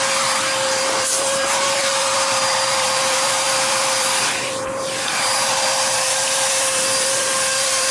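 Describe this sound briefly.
Dyson DC33 vacuum cleaner running with its hose wand worked over stair carpet: a steady motor whine under a rushing suction noise.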